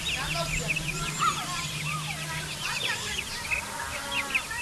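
A flock of young poultry peeping and cheeping, many short high calls overlapping, over a low steady hum that fades about halfway through.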